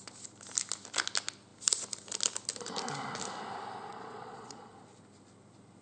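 Foil trading-card pack wrapper crinkling in the hands: a quick run of sharp crackles for about two seconds. These are followed by a softer, steady rustle that fades away.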